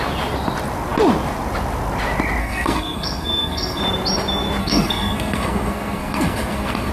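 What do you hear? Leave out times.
Tennis balls struck by rackets in a rally.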